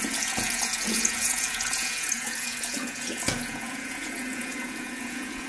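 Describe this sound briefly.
A few knocks and clicks.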